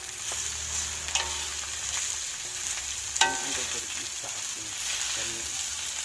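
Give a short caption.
Garlic fried rice sizzling in a metal wok over a gas flame while a wooden spatula stirs and scrapes through it, with scattered knocks of the spatula against the pan.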